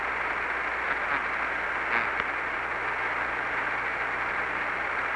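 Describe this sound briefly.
Steady, thin hiss of the Apollo 11 air-to-ground radio link left open between transmissions.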